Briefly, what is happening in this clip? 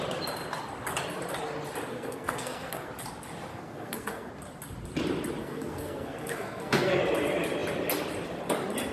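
A table tennis ball clicking off paddles and bouncing on a STIGA Expert table in repeated sharp ticks during rallies, with gaps between points.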